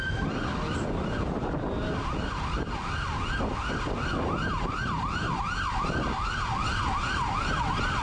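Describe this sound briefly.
Emergency vehicle siren.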